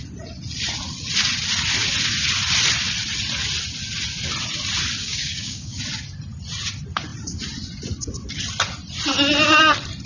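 A goat bleats once, a single wavering call near the end, just after a sharp click. Before it, a long high rustling hiss, as of brushing through tall grass.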